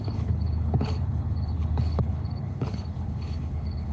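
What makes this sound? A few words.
rumble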